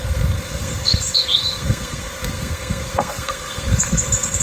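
Small birds chirping, with a fast high trill near the end, over a low rumble. About three seconds in comes a single sharp knock, likely the wooden ladle striking the metal pot or bowl as stew is ladled out.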